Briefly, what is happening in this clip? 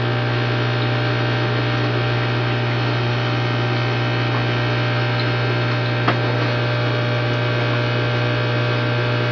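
Steady low electrical hum with many overtones, unchanging throughout.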